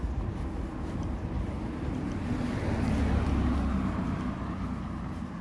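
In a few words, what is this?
vehicle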